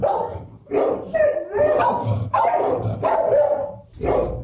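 Dogs barking in a rapid run of short barks, with a brief lull about four seconds in.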